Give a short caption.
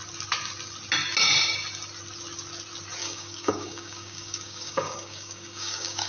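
Creamy chicken sauce sizzling in a frying pan while a utensil stirs and scrapes, with scattered knocks of metal on metal.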